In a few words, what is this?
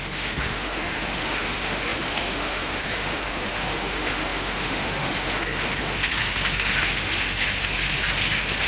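rain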